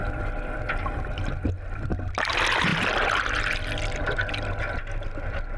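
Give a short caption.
Sound heard underwater beside a boat's hull: a steady low rush of water against the camera housing, with faint steady hums from the boat underneath.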